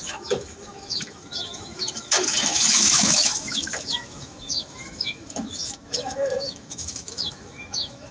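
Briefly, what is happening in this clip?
Pigeons cooing, with about five brief bursts of wing flapping as birds take off or land. Short high bird chirps run throughout.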